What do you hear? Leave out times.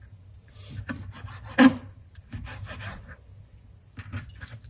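Kitchen knife slicing raw chicken breast on a plastic cutting board: runs of short scraping strokes of the blade.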